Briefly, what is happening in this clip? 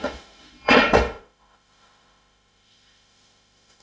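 Baking parchment crinkling and tearing as a papillote is pulled open by hand.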